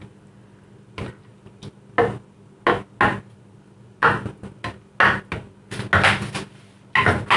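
Spoon knocking and scraping against a stainless steel pan while stirring a simmering chicken curry, in a string of irregular sharp taps.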